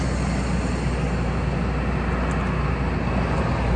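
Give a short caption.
Diesel engine of a Hyundai R170W-7A wheeled excavator running under load while the machine maneuvers.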